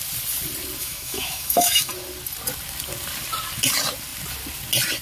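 A ladle stirring spice paste frying in a pan, with a faint sizzle and three sharp knocks of the ladle against the pan, about two, four and five seconds in.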